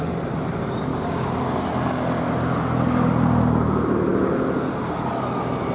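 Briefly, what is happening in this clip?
Heavy truck diesel engine running slowly at low revs.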